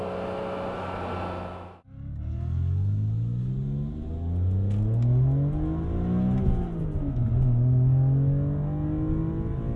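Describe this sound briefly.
BMW E46 M3's S54 inline-six, fitted with a K&N intake and Megan Racing exhaust, accelerating through the gears of its manual gearbox.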